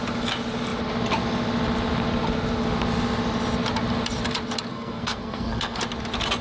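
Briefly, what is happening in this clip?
A John Deere 2038R compact tractor's three-cylinder diesel runs steadily, working the backhoe. Over it comes a string of sharp cracks and snaps as the ripper tooth tears a small stump's live roots out of the ground.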